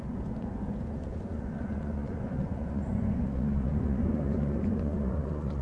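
Embraer ERJ-195 jet airliner's turbofan engines heard as a low, steady rumble that swells slightly about halfway through.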